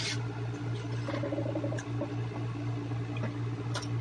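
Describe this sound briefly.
A person eating a sandwich: soft chewing and small handling clicks over a steady low hum.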